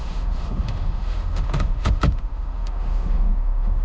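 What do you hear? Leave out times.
A Jeep Wrangler's engine running at idle, heard inside the cabin as a steady low rumble, with scattered clicks and knocks from switches and controls being worked.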